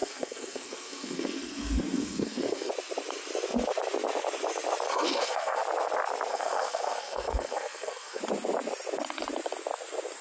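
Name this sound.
wind noise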